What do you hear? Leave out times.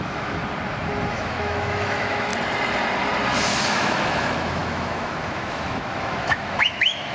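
Convoy of heavy lorries and vans driving past on a dual carriageway: a steady rush of diesel engine and tyre noise that swells as each vehicle passes below and eases between them.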